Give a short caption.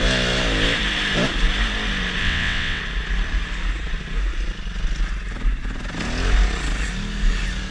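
Yamaha motocross bike's engine revving up and easing off again and again while it is ridden, with wind rumble on the bike-mounted microphone. A few sharp knocks cut through.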